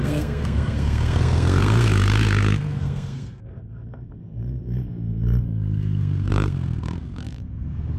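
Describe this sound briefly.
Youth dirt bikes racing past on a motocross track, their engines revving up and down through the gears.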